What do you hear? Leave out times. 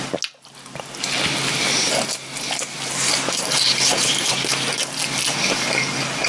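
Close-miked mouth sounds of a person biting and chewing soft bread, a dense run of small wet clicks.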